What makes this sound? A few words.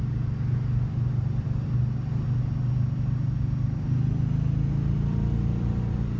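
car engine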